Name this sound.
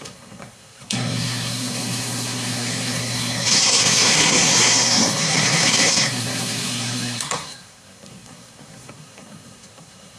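lathe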